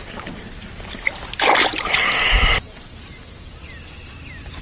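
A largemouth bass dropped back into the lake: a sharp splash about one and a half seconds in, followed by about a second of sloshing that stops abruptly.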